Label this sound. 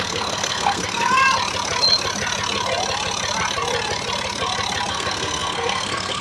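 tractor engine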